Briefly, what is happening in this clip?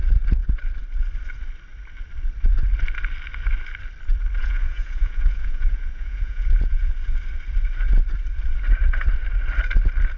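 Mountain bike descending a rough dirt trail at speed: wind buffeting the camera's microphone as a steady low rumble, with a constant higher whir and scattered knocks and rattles from bumps in the trail.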